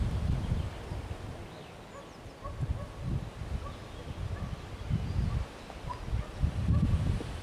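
Wind buffeting the camera microphone in uneven gusts, strongest at the start and again near the end, with faint bird calls in the background.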